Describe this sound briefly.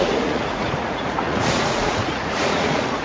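Orcas surfacing in open sea: water splashing and washing.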